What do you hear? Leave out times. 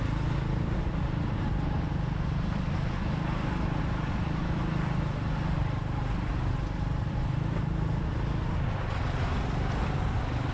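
A motorbike running steadily at low road speed, heard from on board, with heavy wind rumble on the microphone.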